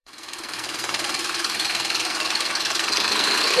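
Diesel engine of an Optare single-deck minibus running as the bus pulls away, with a thin, steady, high-pitched whine over the engine note.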